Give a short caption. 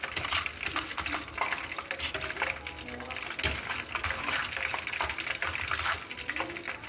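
Catfish nuggets frying in a pan of hot oil: a steady sizzle with many small crackles and pops. Metal tongs click and scrape as more pieces are rolled in breadcrumbs.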